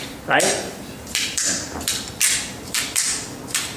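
Demonstration go stones clicking against each other in the hand, about half a dozen sharp, irregularly spaced clicks.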